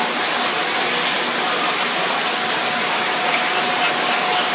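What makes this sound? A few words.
background noise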